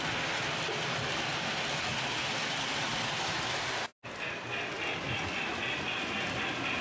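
Lionel O-gauge model train running on its track, giving a steady rolling rumble and hiss. After a sudden cut it is heard closer to the Hogwarts Express steam locomotive, and the sound comes in quick, uneven pulses.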